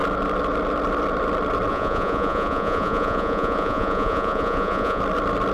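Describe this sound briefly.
Motorcycle engine running at a steady cruising speed, with wind and road noise, holding an even pitch with no revving or gear changes.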